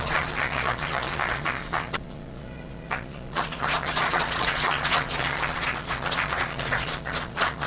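Audience applauding, with a short lull about two seconds in before the clapping picks up again.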